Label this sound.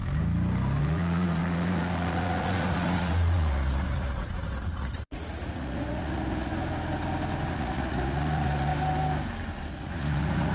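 car engine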